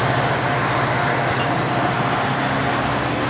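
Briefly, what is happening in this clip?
Metra diesel locomotive and its train rolling away, the engine's low drone and the rail noise fading steadily.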